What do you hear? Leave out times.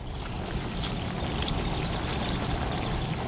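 Steady rush of moving seawater, sloshing and trickling, over a low rumble.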